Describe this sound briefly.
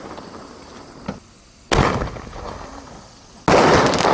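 1-3/4-inch aerial firework shells: a shell's burst dies away.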